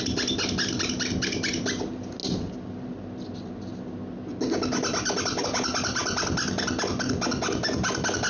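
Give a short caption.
Fast back-and-forth rubbing and scratching of a tissue against a small diecast truck cab, scrubbing off its printed lettering with eucalyptus oil.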